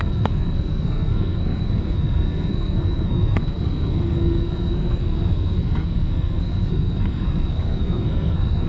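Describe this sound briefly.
Steady low rumble inside the cabin of a Boeing 777-222ER during its landing rollout on the runway, with spoilers raised. A faint steady high whine runs through it, and a few light clicks and rattles are heard.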